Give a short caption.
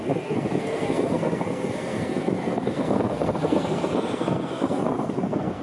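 Road traffic passing, a semi-truck pulling a tanker trailer among it, with a rough, fluttering noise over the whole stretch.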